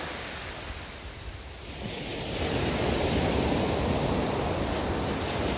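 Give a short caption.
Small waves breaking on the beach and washing up the shore.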